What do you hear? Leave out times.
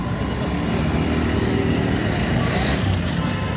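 Street traffic on a busy town road: motorcycles and scooters passing in a steady low rumble, with people's voices in the background.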